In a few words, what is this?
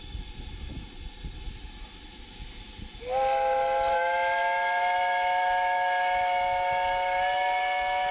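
steam whistle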